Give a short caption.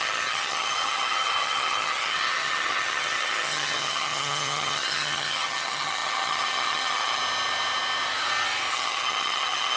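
Handheld electric heat gun blowing steadily: a fan whine over rushing air, its pitch dipping briefly now and then.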